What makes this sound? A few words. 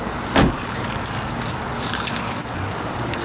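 car door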